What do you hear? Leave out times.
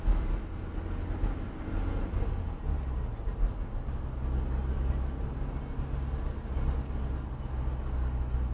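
Vehicle engine running steadily while driving, with a low pitched hum.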